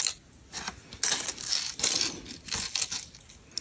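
Packaging crinkling and rustling a few times in short scratchy spells as a piece of jewelry is pulled out of it.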